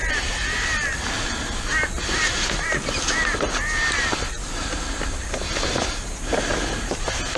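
A bird calling in a faint series of short, arched calls, several of them in the first half, over light handling clicks.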